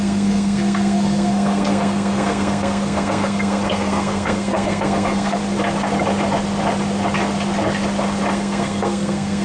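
Hotpoint NSWM 843C inverter-motor washing machine with its drum turning slowly on a rinse tumble. A steady low hum runs throughout, and from about two seconds in the tumbling load makes irregular light clicks and taps, several a second.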